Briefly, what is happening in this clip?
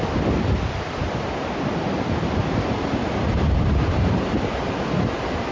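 Ocean surf washing in as a steady hiss of noise.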